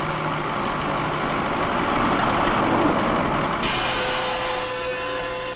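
Earthmoving scraper's engine running steadily. About four seconds in a hiss joins with a faint steady whine, and the sound drops off just before the end.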